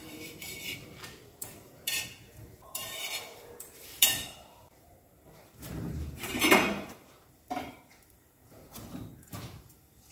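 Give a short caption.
Metal kitchen tongs clinking and scraping against an iron tawa as a roti is turned and cooked over a gas flame: a string of short, uneven clicks and knocks.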